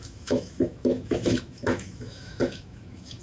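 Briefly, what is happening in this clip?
A hand mixing and mashing soaked rice in a steel bowl.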